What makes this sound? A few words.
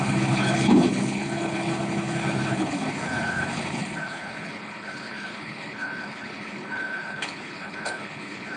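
skid steer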